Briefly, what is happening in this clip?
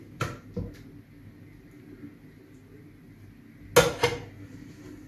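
A serving spoon knocking against a glass plate and a serving bowl while sauce is spooned over rice. There are a few sharp clinks.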